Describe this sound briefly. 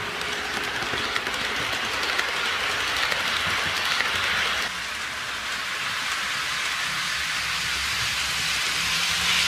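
HO scale model intermodal train, a diesel locomotive pulling loaded container well cars, rolling along sectional track: a steady rushing hiss of the small wheels on the rails over a faint motor hum. The level jumps up or down abruptly several times.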